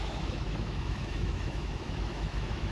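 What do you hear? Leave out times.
Car driving on a wet road, heard from inside: a steady low road rumble under a hiss of tyres on the wet surface and wind.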